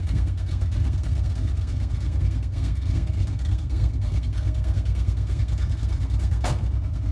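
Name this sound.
truck engine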